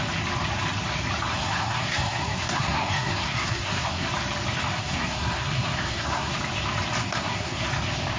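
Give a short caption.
Steady rushing background noise with a few sharp clicks as a large kitchen knife cuts through a roast duck's carcass against a metal tray.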